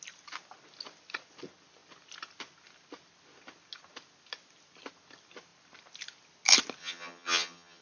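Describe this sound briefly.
Close-miked eating: a person biting and chewing raw oysters with fresh leafy shoots, with wet mouth clicks and crisp crunches throughout.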